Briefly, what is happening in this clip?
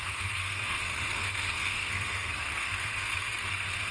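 Kawasaki ZX-6R inline-four sport bike cruising steadily at freeway speed, its engine note mostly under a steady rush of wind noise on the microphone.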